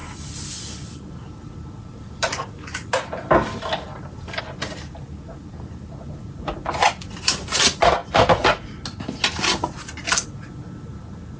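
Handling of craft tools and paper on a tabletop while setting up a Big Shot die-cutting machine. There is a brief rustle near the start, then scattered clicks and knocks as metal dies, cardstock and the machine's plastic cutting plates and magnetic platform are picked up and set down. The loudest knock comes about two thirds of the way in.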